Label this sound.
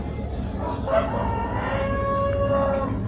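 animal call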